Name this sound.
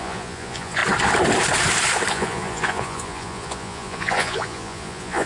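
water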